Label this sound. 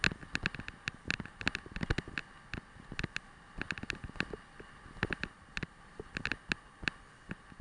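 dog rig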